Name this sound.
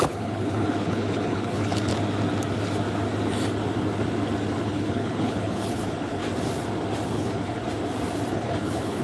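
machine hum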